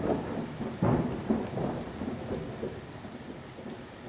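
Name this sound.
rumbling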